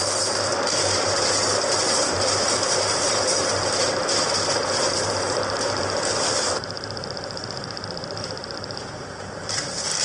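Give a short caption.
Cornflakes poured from a plastic bag into a bowl: the dry flakes rattle and the bag crinkles.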